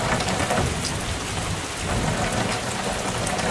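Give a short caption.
Steady summer rain falling on a gravel yard, with water running off the ground.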